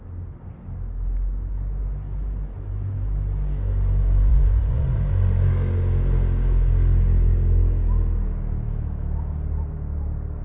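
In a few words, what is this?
engine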